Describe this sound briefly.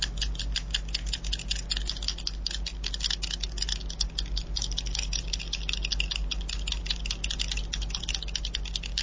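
Rapid light metallic ticking and clicking from small metal facial massage tools (roller heads and fine picks) worked over the face.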